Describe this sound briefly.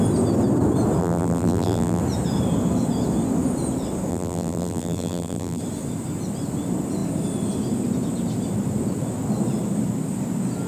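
Distant rumble of USAF Thunderbirds F-16 fighter jets fading slowly away after a pass, with small songbirds chirping over it.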